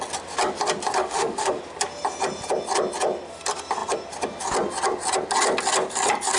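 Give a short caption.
A flat metal scraper scraping flaking paint and rust off the steel cowl of a 1970 Pontiac LeMans wagon, in quick, irregular strokes.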